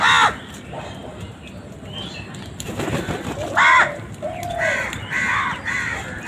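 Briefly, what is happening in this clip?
A flock of house crows cawing.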